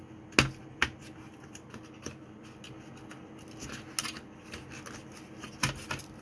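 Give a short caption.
Scattered small plastic and metal clicks and light knocks from hands working on a laptop motherboard: ribbon-cable connector latches being flipped and flat cables and parts being handled.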